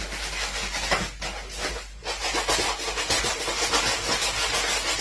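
Cat litter granules scraping and rustling in a plastic litter tray as a small dog digs and rolls in it, in a quick run of scratching strokes over a low steady hum.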